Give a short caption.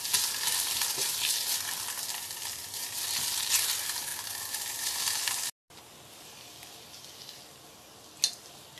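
Butter and sliced new onions sizzling and frying in a small stainless steel saucepan, with a few sharp taps of a utensil against the pot.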